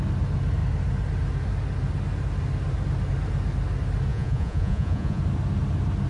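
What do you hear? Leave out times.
Semi truck's diesel engine running steadily, a low even rumble heard from inside the cab.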